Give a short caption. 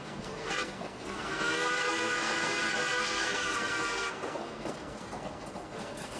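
Durango & Silverton steam locomotive whistle blowing, a chord of several notes sounded together.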